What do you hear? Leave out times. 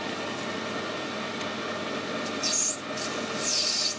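Metal lathe running steadily with a hum and whine of its motor and gearing, a brass bar spinning in the chuck. Several short scraping bursts come as a tool works the edges of the brass, chamfering and deburring before parting off.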